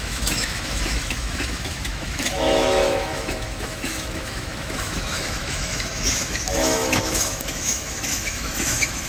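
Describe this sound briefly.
Passenger train cars rolling past with a steady rumble and wheel clicks over the rail joints.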